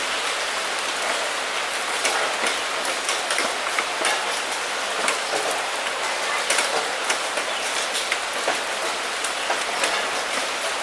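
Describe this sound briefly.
Steady rain: an even hiss with many separate drop hits scattered through it.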